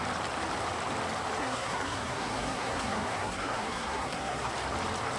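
Liquid nitrogen in a metal bowl boiling very vigorously around a submerged Coke can as it draws the heat out of the can: a steady, even bubbling.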